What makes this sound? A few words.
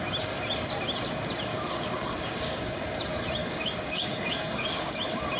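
bird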